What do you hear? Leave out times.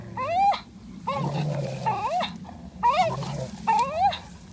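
Dogs play-fighting over a ball.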